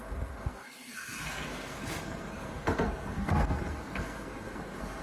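Water from an electric kettle poured into a hot frying pan of noodles, a faint hiss, followed about three seconds in by a few sharp knocks of kitchenware, the loudest as the kettle is set back down on the counter.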